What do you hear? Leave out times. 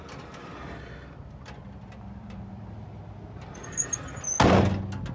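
The metal cab door of an old International 4070B truck is worked by hand: two clunks of the latch and door early on, a short high squeak.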